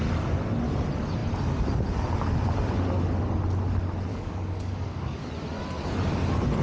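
A motor vehicle's engine running close by, a low steady rumble that grows louder near the end.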